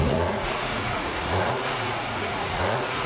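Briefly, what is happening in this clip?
Volkswagen Jetta GLI's 2.0-litre turbocharged four-cylinder, on its stock downpipe and stock muffler, revved several times in quick blips from idle, the exhaust note rising and falling with each one.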